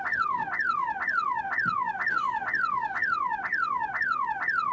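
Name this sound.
car alarm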